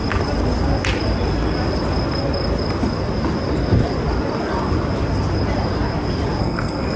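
Steady outdoor background noise with a constant high-pitched whine running through it, and two short clicks about a second in.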